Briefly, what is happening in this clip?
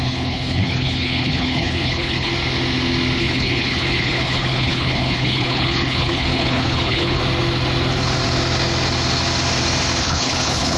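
CAF-built NI Railways Class 4000 diesel multiple unit standing and idling, its underfloor diesel engines giving a steady low hum.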